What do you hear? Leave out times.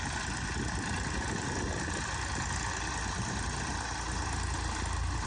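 Massey Ferguson 241 DI tractor's three-cylinder diesel engine running steadily as it pulls a tillage implement across the field.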